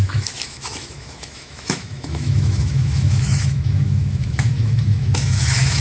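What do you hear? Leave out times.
Cardboard box flaps and shredded-paper packing handled and rustled by hands.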